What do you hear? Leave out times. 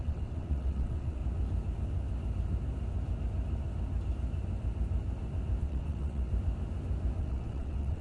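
Boat diesel engine running steadily under load while towing.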